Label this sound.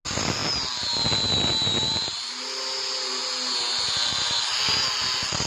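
angle grinder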